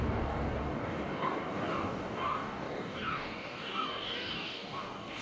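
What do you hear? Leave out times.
Ocean surf washing steadily and easing a little.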